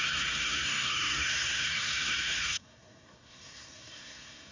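Miniature brass crawler tractor model's motor and gear drive running with a steady whirr for about three seconds, then cutting off suddenly. A faint rustle follows.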